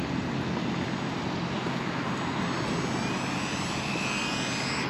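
Small electric RC foamboard bush plane in flight, its motor and propeller giving a faint high whine that slides in pitch over the second half and stops shortly before the end, over a steady outdoor noise.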